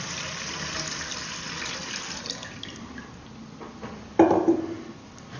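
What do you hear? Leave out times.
Water poured from a glass pitcher into the metal bowl of a baptismal font.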